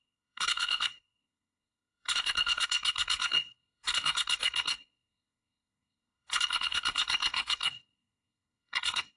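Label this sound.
woodpecker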